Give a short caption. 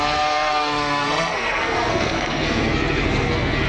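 Homemade engine-driven circular sawmill running and sawing through a log.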